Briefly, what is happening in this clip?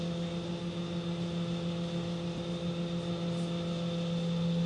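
Rear-loading garbage truck idling with a steady hum.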